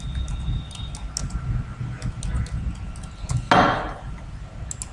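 Computer keyboard typing, scattered single key clicks. About three and a half seconds in comes one much louder knock that dies away over about half a second.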